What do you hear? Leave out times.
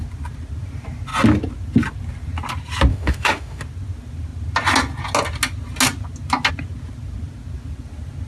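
12 V batteries being handled and slid into a metal battery tray: scattered clicks, knocks and scraping, in short clusters.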